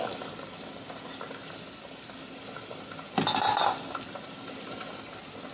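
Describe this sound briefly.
Metal fork clinking against a stainless steel pot and bowl as boiled chicken pieces are lifted out of the cooking water and dropped into the bowl.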